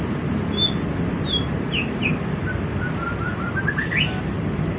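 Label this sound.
bird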